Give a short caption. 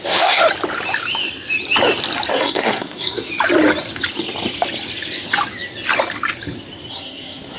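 Birds singing in the background, with several sudden noisy bursts scattered through it.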